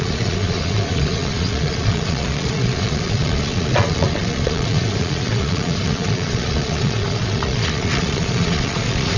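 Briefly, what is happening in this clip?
Diced chicken sizzling in a wok while a wooden spatula stirs it, with a few sharp knocks of the spatula against the pan. A steady low hum runs underneath.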